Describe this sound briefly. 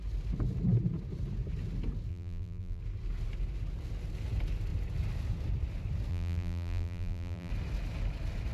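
Heavy rain running and pattering on a van's windscreen and windows, heard from inside the cabin, over a deep, steady rumble of storm wind buffeting the van.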